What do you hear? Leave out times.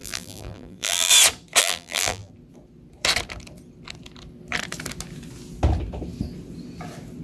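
Power drill driving a wood screw into a pre-drilled, countersunk hole in pine, run in a series of short trigger bursts.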